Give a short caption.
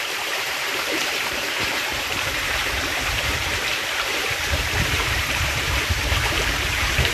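River stream running steadily, with a few sharp clicks of a small knife slicing a red onion held in the hand.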